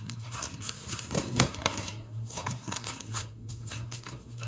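Sheet of newspaper rustling and crinkling faintly as it is folded and pressed flat by hand, in short scattered strokes.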